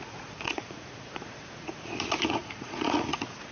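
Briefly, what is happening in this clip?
Handling noise.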